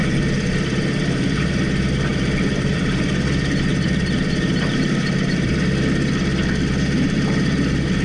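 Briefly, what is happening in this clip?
Evinrude 4.5 hp two-stroke outboard motor running steadily, driving a small aluminium boat under way.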